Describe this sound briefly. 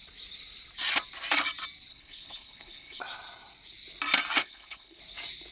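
Steady high-pitched chirring of insects, with scattered sharp clinks and scrapes of a metal spork against small metal camp bowls, in two clusters.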